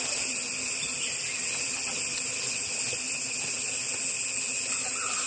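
Steady high-pitched drone of a forest insect chorus, even and unbroken throughout.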